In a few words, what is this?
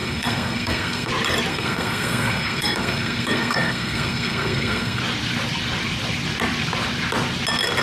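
spoon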